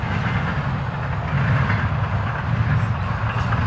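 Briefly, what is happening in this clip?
Double-stack intermodal freight train rolling past: a steady rumble of steel wheels on rail, with regular clickety-clack surges as the well cars pass.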